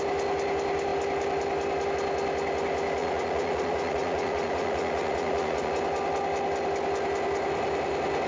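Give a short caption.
Diesel locomotive engine running inside the engine room: a loud, steady drone with a strong, even hum.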